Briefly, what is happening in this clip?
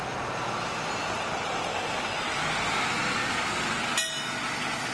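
Steady freeway traffic noise as cars roll past.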